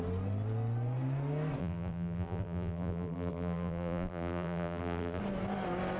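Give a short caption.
Lotus Elise rally car's engine heard from inside the cockpit, pulling hard under acceleration.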